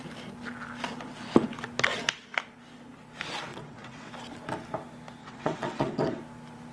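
Handling noise from a plastic Viking Compact Power Pack jump starter and its storage case: scattered knocks, rubbing and rustling as it is lifted out. The sharpest knock comes about one and a half seconds in, and there is a quick run of clicks near the end.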